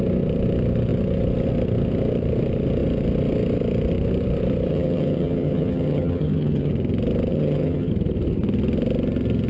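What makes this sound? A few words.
ATV engine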